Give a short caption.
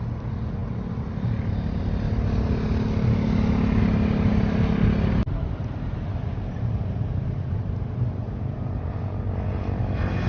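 Road traffic passing close by: car and motorcycle engines with tyre noise, and a steady low engine hum underneath.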